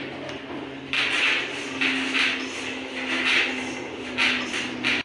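Hands mixing and kneading flour dough in a stainless steel bowl: repeated rubbing, squishing strokes, with the metal bowl knocking and scraping on the steel worktable. The sound cuts out for a moment near the end.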